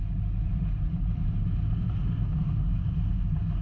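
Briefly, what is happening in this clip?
Volkswagen Golf Mk2 driving off-road, its engine running at a steady pitch.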